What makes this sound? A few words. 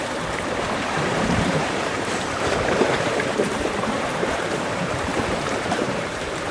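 ocean waves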